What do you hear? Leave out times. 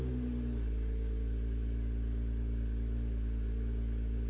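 2006 Honda Ridgeline's 3.5-litre V6 running through a Gibson cat-back exhaust.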